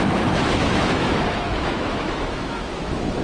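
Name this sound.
surf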